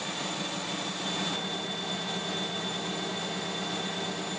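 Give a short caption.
Loud steady running of a Geoman web-offset newspaper press and its delivery conveyors: a dense mechanical din with a steady high whine and a low hum. The mix changes abruptly several times.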